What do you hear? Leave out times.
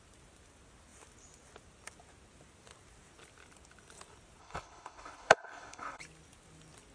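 Meat cleaver chopping raw snake on a wooden chopping board: about ten sharp strikes at irregular intervals.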